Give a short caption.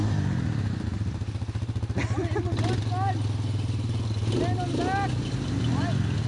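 ATV engine running steadily while the quad sits high-centred in a muddy rut.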